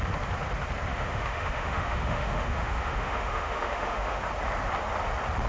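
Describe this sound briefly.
Diesel-hauled passenger train running past at a distance, a steady engine and rail noise, with wind buffeting the microphone.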